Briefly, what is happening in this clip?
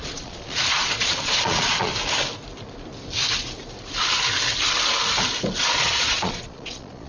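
Pot of water at a boil on a gas stove as raw chicken pieces go in to be scalded.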